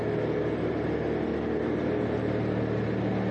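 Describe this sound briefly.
A parked box delivery lorry running at a standstill.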